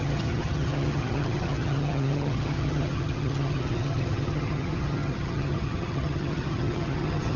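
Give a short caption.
Large coach bus's diesel engine running as the bus creeps through traffic, with low swells in the rumble as it pulls forward.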